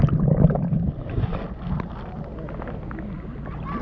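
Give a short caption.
Sea water churning and bubbling around a submerged microphone.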